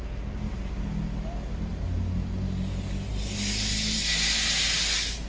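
A car engine running with a low hum, then a loud hiss starting about three seconds in and lasting about two seconds.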